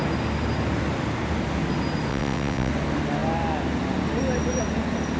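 Steady traffic and engine noise with a low hum, and faint voices in the background.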